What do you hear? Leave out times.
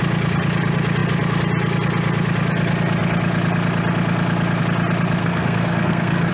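Scattered metal clicks and knocks from the stabilizer pins and hardware being handled.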